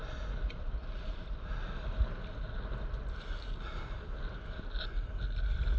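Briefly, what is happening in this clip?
Wind buffeting the microphone of a camera on a stand-up paddleboard as a constant low rumble, with water sloshing and splashing against the board on choppy sea.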